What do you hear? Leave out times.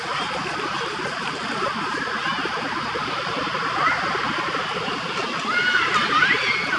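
Steady outdoor hiss.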